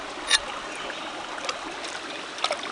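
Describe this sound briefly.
A shallow stream trickling steadily.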